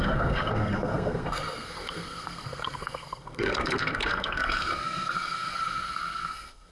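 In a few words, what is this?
scuba bubbles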